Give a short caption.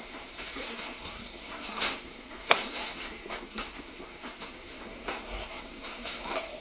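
Metal spoon stirring cooked lentils and potato chunks in a steel pot, giving soft scraping and scattered light clinks against the pot.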